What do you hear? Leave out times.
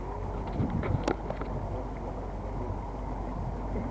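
Small boat's motor running steadily as the boat moves through the water.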